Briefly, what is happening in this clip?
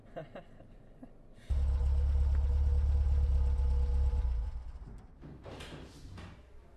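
Small Toyota hatchback's engine running close by.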